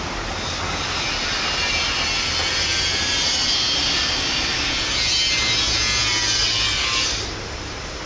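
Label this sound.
train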